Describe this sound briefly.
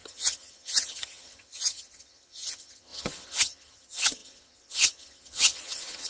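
A soft homemade gel squishy squeezed and pressed between fingers, making irregular sticky clicks and crackling squelches.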